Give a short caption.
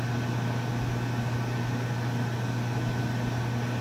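A steady low mechanical hum with a thin higher tone and even hiss, unchanging throughout.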